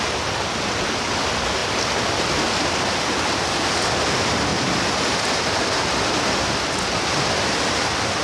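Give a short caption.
Sea waves washing against shoreline rocks.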